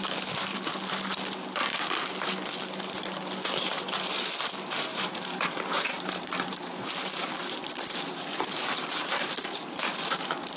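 Kitchen paper towel and disposable plastic gloves crinkling in quick, irregular crackles as raw chicken pieces are patted dry.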